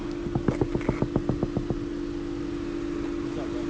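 Rapid knocking on a car's side window, about a dozen quick raps in a second and a half, over a steady hum.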